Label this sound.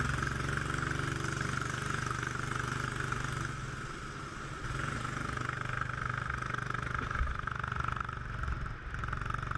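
go-kart engine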